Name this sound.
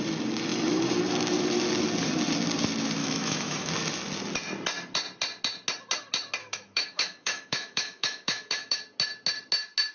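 hammer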